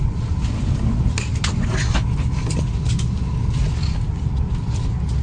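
Steady low rumble of a Boeing 737 MAX 8 passenger cabin, with paper rustling and soft clicks as the in-flight menu is taken out and its pages turned, about one and a half seconds in and again a little later.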